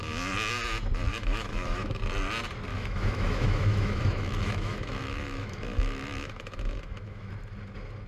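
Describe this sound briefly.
Dirt bike engine revving up and down again and again while being ridden over rough rocky ground, with frequent knocks and clatter from the bike and the rocks.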